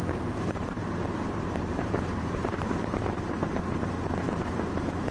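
Car interior noise while driving at a steady speed: a steady low drone of engine and tyres on the road, with a light rushing haze of wind.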